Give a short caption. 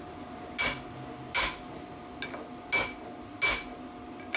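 Hammer tapping a steel punch.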